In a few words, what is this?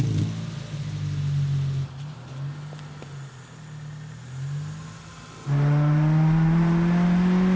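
car engine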